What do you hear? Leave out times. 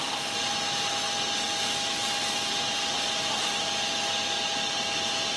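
Fire apparatus engines and pumps running hard to supply the hose lines: a loud, steady mechanical drone with two steady whining tones.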